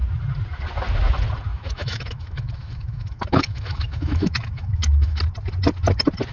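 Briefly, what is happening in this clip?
Scattered clicks, clunks and rattles of hands and a wrench working at an alternator's wiring plugs and mounting hardware in a car's engine bay, over a low, uneven rumble.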